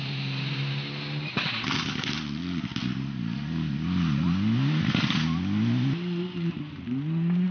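Rally car engine running hard, its revs repeatedly climbing and dropping sharply with gear changes. There are a couple of sharp cracks in the mix.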